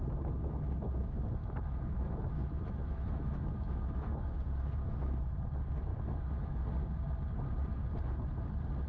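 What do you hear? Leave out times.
Wind buffeting the microphone of a camera on a road bike descending at about 40 km/h, mixed with the rumble of the tyres on rough, patched asphalt and frequent small knocks from bumps in the road.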